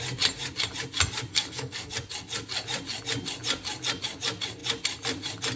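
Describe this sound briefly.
A hand hacksaw cutting through a steel door hinge from a 1967 Chevy G10 van, held in a bench vise.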